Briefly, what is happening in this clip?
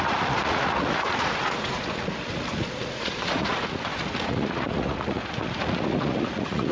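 Wind buffeting the microphone of a moving car, with tyre noise from a gravel road.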